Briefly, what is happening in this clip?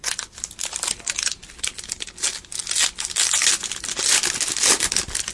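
Foil trading-card pack wrappers crinkling and tearing as packs are ripped open, in three loud bursts. Between them come quieter stretches of light clicking as the cards are handled.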